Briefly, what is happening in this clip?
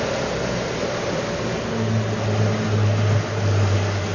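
Yamaha outboard engine running under joystick control as the thrust is eased back.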